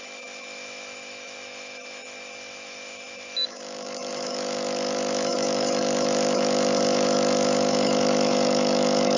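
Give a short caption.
Airthereal AH1000 ozone generator running: a steady hum from its air pump under a high-pitched whine from the ozone-making section.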